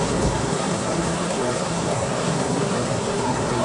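Flour-coated chicken strips deep-frying in hot oil in a pan: a steady bubbling sizzle, with a faint steady hum underneath.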